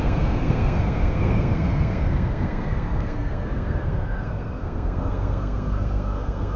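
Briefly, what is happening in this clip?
Motorcycle under way, its engine running with steady road and wind noise, and a whine that falls slowly in pitch as the bike eases off.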